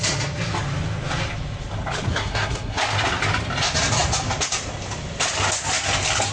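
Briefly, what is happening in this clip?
Single-phase capacitor motor driving an XD-020 rotary vane vacuum pump, running with a steady low hum, with irregular rustling and scraping over it.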